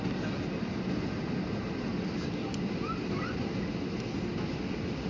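Steady rushing cabin noise of a jet airliner heard from a window seat, the engines and airflow over the fuselage blending into one even low noise as the plane descends on approach to land.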